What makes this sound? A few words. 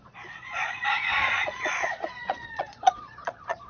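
rooster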